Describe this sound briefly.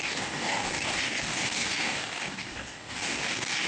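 Maize leaves rustling and scraping against the phone as it is pushed in among the plants, with scattered small crackles and knocks.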